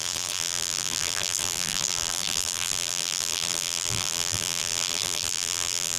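Chicken quarters sizzling in a hot grill pan as melted butter is brushed over them: a steady frying hiss with scattered small pops and crackles.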